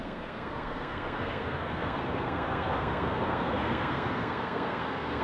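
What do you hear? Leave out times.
Steady outdoor background noise with a few faint bird chirps.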